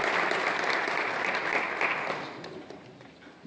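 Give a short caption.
Audience applauding.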